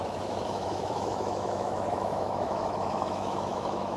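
Motor cruiser passing close on a river, its engine a steady low hum that grows louder toward the end, over a steady rushing noise.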